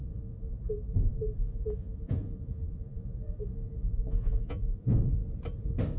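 A NIO electric SUV creeping at walking pace into a battery swap station: a run of separate knocks and clunks, the loudest a heavy thump about four and a half seconds in, over a faint steady tone.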